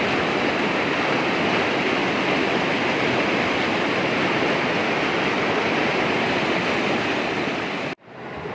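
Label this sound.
water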